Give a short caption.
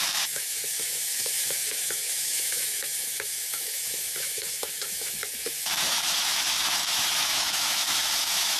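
Mushroom pieces and sausages sizzling in a hot nonstick wok as a wooden spatula stirs them, with small scrapes and taps of the spatula against the pan.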